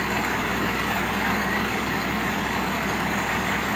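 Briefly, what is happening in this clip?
Circular sawmill's engine and drive running steadily at idle, with no cut being made.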